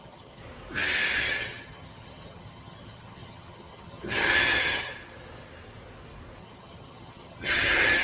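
A man's forceful breaths while doing stability-ball rollouts: three sharp breaths, each under a second long, about three and a half seconds apart, one with each repetition.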